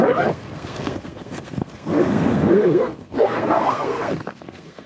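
A zipper being pulled in about three long raspy strokes, its pitch wavering as the pull speeds up and slows.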